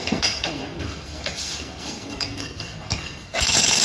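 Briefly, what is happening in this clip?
Makita HM1306 electric demolition hammer running a chisel bit into concrete, a rapid, continuous run of blows.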